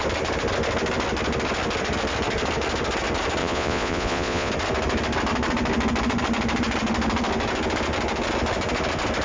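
Motorcycle exhausts revved hard, giving a continuous rapid crackle of sharp pops like gunfire.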